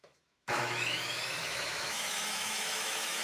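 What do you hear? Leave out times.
Table saw running and ripping maple boards into half-inch strips.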